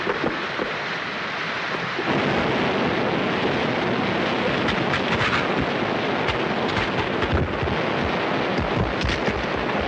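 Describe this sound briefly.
Floodwater bursting into a coal mine.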